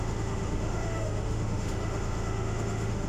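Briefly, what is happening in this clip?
SAME Explorer 50 tractor's diesel engine running steadily, heard from inside the cab as the tractor is driven slowly with the engine still cold after three months standing.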